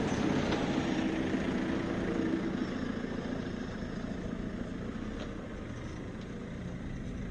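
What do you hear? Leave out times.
JCB telehandler's diesel engine running, its speed rising and falling as it carries and lifts a grab-load of manure.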